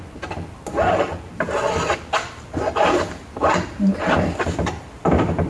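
A series of soft, short rubbing and scraping sounds, about one or two a second, from gloved hands handling things at the table.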